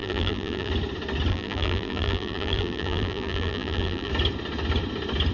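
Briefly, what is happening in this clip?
Sonalika DI-740 III tractor's three-cylinder diesel engine running with a steady low beat as the tractor drives towards the camera, growing louder as it nears.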